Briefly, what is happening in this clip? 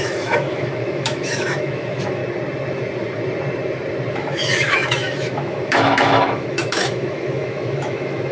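A steel spoon stirring rice in hot water in a steel kadhai, with scattered clinks and scrapes of the spoon against the pan over a steady hum.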